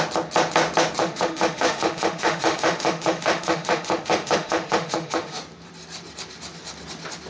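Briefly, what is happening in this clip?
Chef's knife rapidly slicing a red onion on a plastic chopping board: quick, even knocks of the blade on the board. The slicing comes in two long runs.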